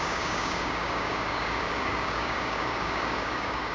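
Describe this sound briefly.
DD16 diesel-hydraulic locomotive standing and idling with a steady engine hum.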